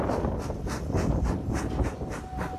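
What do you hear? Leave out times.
Steam-hauled heritage train running at speed, heard from a carriage window.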